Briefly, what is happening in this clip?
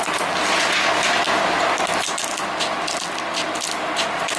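Kitchen scissors snipping through the shells of mantis shrimp: irregular sharp snips and crunches, several in quick clusters, over a faint steady hum.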